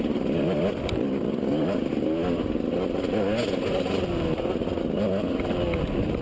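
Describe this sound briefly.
A KTM 200 EXC's single-cylinder two-stroke engine, revving up and down continually under load while riding, heard from the rider's helmet.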